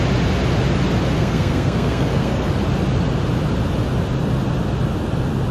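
A steady, rushing noise, strongest in its low end, presented as the Soviet Venera 14 lander's 1982 recording of sound on the surface of Venus.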